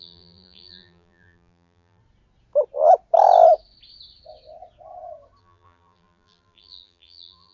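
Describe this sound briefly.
Spotted doves cooing.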